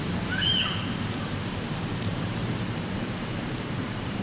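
Heavy tropical downpour, a steady hiss of rain falling on a wet paved plaza, with a brief high chirp about half a second in.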